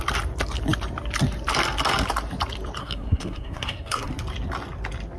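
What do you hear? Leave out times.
Staffordshire bull terrier eating from a stainless steel bowl.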